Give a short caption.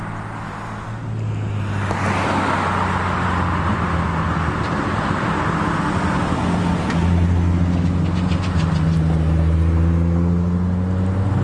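Cars driving past one after another, engines and exhausts running loud. Their engine notes rise as they accelerate, in about three swelling passes.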